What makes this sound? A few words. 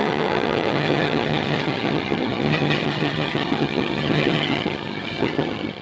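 passenger train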